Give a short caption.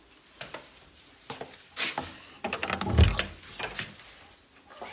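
A Labrador moving about at close range, with scattered light clicks and taps.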